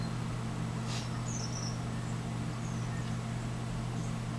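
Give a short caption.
Small birds give short, thin, high call notes, scattered singly and in little runs, over a steady low hum.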